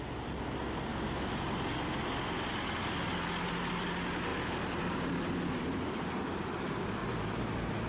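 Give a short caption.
Trucks and other traffic passing along a highway: truck engines running over steady tyre and road noise.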